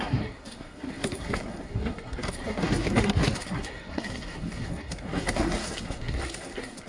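Mountain bike riding over a rough dirt trail: tyres rumbling on the ground, with irregular clicks and rattles from the bike jolting over bumps.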